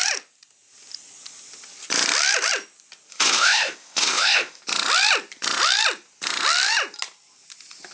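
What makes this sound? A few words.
ratchet wrench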